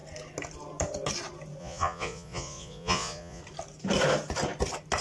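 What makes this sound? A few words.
wooden spoon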